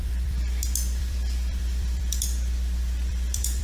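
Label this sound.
computer mouse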